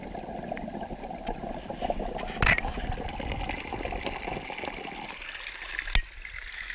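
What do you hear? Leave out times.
Mountain stream water rushing over stones, heard muffled from inside an action camera's waterproof housing held underwater.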